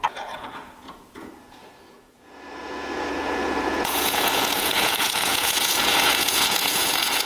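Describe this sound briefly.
Metalworking sounds: a few knocks.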